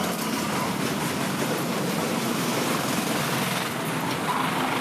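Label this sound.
train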